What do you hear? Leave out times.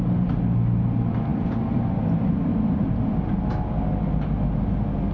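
Local train running, heard from inside the passenger car: a steady low rumble of wheels on rail under a hum whose pitch shifts in steps as the train's speed changes.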